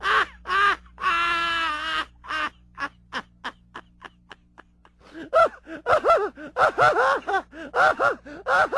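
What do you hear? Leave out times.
A person laughing in loud, high-pitched bursts broken into rapid pulses.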